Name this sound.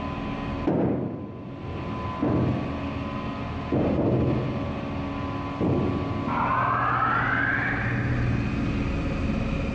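mooring winch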